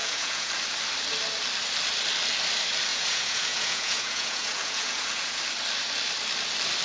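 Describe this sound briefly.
Model 500 Series Shinkansen train running on a model railway track: a steady hiss of wheels and motor.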